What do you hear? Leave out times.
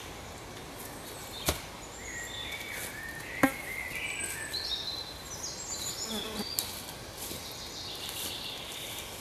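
Dead wooden poles and branches knocking and clattering as they are broken, dragged and dropped: about eight sharp irregular knocks. Birds chirp in the background.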